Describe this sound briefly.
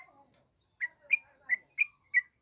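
Caged yellow-vented bulbul (trucukan) singing.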